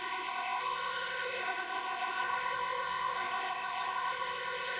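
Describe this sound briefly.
Diesel fire truck engines idling.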